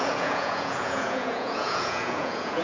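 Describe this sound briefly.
Several electric RC off-road race cars running, their motors whining up and down in pitch as they accelerate and brake.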